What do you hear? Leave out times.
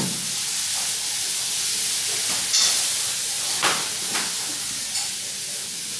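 Steady background hiss with a few scattered light knocks and clicks.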